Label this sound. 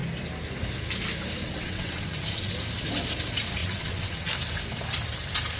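vehicle engine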